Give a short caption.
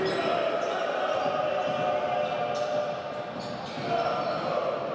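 Live basketball game sound in an arena: a basketball dribbling on the hardwood court amid players' and spectators' shouting voices, all echoing in a large hall.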